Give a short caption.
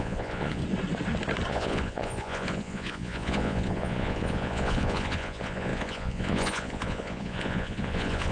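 Mountain bike descending a dirt singletrack at speed: a constant rushing of tyres and air, broken by frequent sharp clattering knocks as the bike rattles over bumps and roots.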